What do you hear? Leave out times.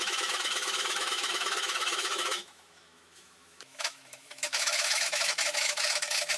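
Hand saw cutting through a wooden axe-handle blank.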